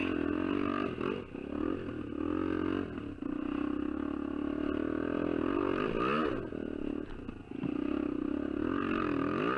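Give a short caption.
Honda XR250R dirt bike's single-cylinder four-stroke engine revving up and falling back again and again over rough ground.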